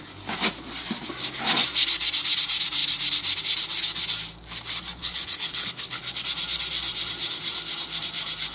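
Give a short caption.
A paper towel rubbing Yorkshire Grit abrasive paste onto a walnut pen blank turning on a wood lathe: a hissing rub in stretches with short breaks.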